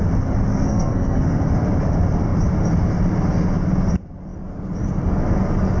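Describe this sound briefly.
Steady engine drone and road rumble inside the cabin of an intercity coach bus driving at speed, with a low hum.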